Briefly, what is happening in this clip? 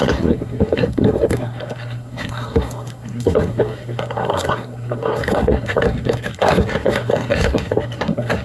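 Handling of tangled wire necklaces and other jewelry: irregular rustling and crinkling with many small clicks as the pieces are pulled apart, over a faint steady hum.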